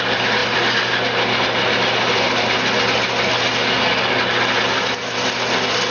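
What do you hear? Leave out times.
Wood lathe running steadily while a spindle gouge cuts into the spinning cherry-and-maple spindle, working it down to a point to part it off.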